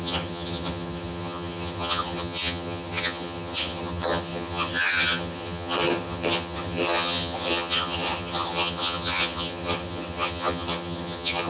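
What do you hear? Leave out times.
Close-up mouth sounds of people eating by hand: chewing and biting with scattered crisp crunches and sharp clicks.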